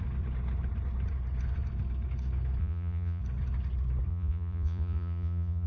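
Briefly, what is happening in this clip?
John Deere 50G compact excavator's diesel engine running, heard from inside the cab.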